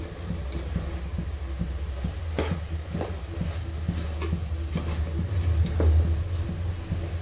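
A ladle stirring a thick chickpea masala in a pressure cooker pot, with irregular scrapes and light knocks against the pot over a steady sizzle of frying.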